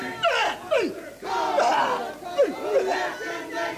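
Shouted cries from male Māori performers, each dropping steeply in pitch, several in quick succession about a second apart, with overlapping voices: the yells of a Māori wero (ceremonial challenge) to a visitor.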